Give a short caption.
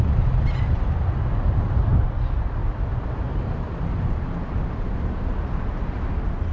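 A car being driven on a road.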